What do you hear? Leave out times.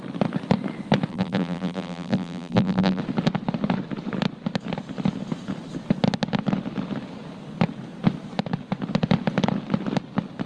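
Aerial fireworks shells bursting in rapid, unbroken succession: dense overlapping booms and crackles with no pause between them.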